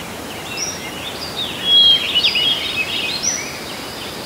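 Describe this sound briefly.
Birds chirping and singing, with many short calls and trills, over a faint steady background hiss.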